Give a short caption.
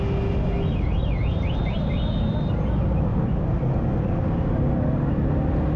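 Yamaha R15M's single-cylinder engine running under steady wind and road noise while riding through city traffic.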